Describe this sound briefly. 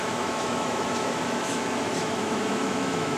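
CNC lathe spindle with a collet chuck, on a 1997 Bridgeport Powerpath 15, over a steady machine hum.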